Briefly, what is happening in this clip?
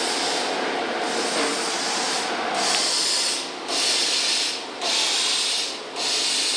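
Sheet-metal laser cutting machine cutting aluminium sheet: the loud hiss of the cutting head's assist-gas jet.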